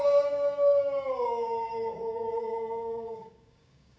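A man singing one long, held chant note with no drum strokes. The pitch jumps up at the start, slides down about a second in, holds, and stops about three and a half seconds in.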